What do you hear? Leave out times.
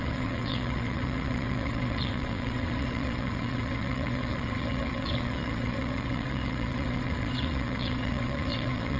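Car engine idling steadily: a low, even hum. A few short high chirps sound now and then over it.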